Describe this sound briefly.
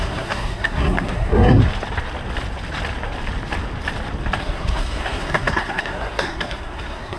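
Mountain bike riding fast over a rough, muddy dirt track: a steady rumble of tyres and wind buffeting the camera microphone, with frequent small knocks and rattles from bumps.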